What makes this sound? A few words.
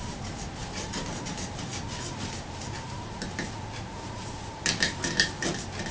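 box cutter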